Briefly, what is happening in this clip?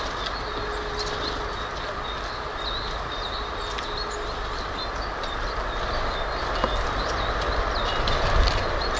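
Steady outdoor rumble and hiss, with faint, short, high bird chirps scattered through it.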